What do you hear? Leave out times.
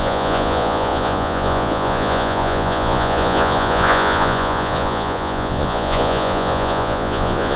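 Wind and sea waves.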